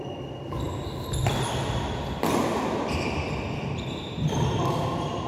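Badminton rackets striking a shuttlecock in a doubles rally: four sharp hits roughly a second apart, each ringing on briefly.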